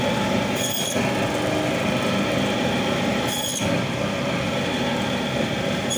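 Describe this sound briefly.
Electric band saw running steadily as it slices through a whole hilsa fish.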